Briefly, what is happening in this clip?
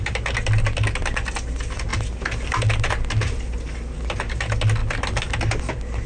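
Typing on a computer keyboard.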